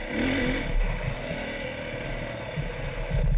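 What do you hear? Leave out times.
Dirt bike engine running as it is ridden over a rough dirt trail, heard from the rider's helmet, with many short low thumps.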